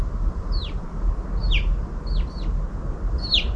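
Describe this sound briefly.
Small birds chirping: short, quick calls that drop in pitch, repeated irregularly, over a steady low rumble.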